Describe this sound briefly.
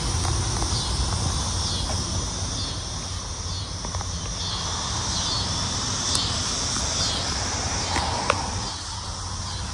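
Insects chirping outdoors in a steady, pulsing chorus.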